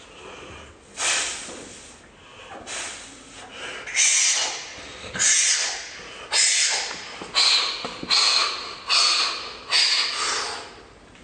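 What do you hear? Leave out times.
A powerlifter taking sharp, forceful breaths while psyching up over a loaded deadlift bar: a few scattered breaths.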